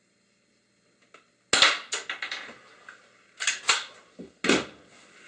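Crosman Stinger 311 spring-powered airsoft pistol being shot: a cluster of sharp snaps and clacks about one and a half seconds in, then more snaps and clacks around three and a half and four and a half seconds in.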